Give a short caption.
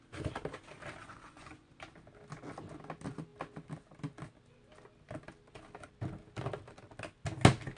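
Cereal-box cardboard being handled and cut on a sliding-blade paper trimmer: scattered clicks, taps and rustles of the board, with a few longer scraping strokes of the cutter.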